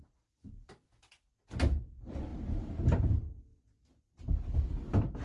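Wooden couch frame being pulled out into a bed: a few light clicks, then two bouts of wood knocking and scraping as the frame slides, each starting with hard knocks.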